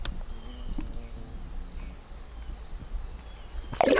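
A steady, high-pitched insect chorus of crickets or katydids, with faint falling chirps above it early on. Just before the end there is a brief, loud rushing noise.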